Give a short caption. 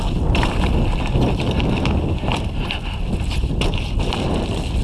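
Wind noise on the camera microphone of a mountain bike descending a dirt trail, over a steady low rumble of the tyres on the ground, with scattered clicks and rattles from the bike over bumps.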